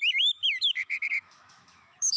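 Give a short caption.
Oriental magpie-robin singing loudly in rapid phrases of sharp whistled notes, many sweeping downward, coming in bursts one after another.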